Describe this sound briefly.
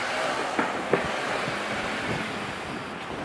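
Steady rumble and hiss of trains and street traffic around a railway station and level crossing, slowly fading.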